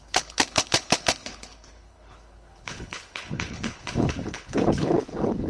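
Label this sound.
paintball marker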